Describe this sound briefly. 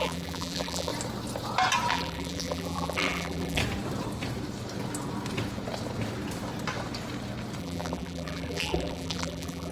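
Three beaten eggs sizzling in hot olive oil in a wok: a steady low hiss with scattered crackles and pops.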